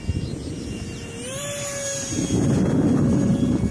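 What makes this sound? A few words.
ducted fan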